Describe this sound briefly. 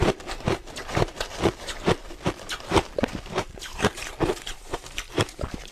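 Soft shaved ice and freezer frost being bitten and chewed: a dense, continuous run of crisp crunches.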